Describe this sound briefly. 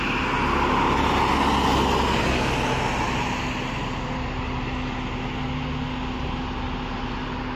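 Road traffic.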